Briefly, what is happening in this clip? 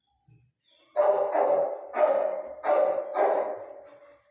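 Dog barking in a hard-walled kennel.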